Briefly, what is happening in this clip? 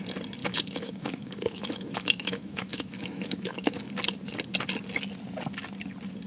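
Close-miked chewing and crunching of a Jamaican beef patty's flaky, browned pastry crust.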